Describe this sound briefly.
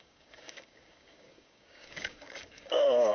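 Spinning rod and reel being worked.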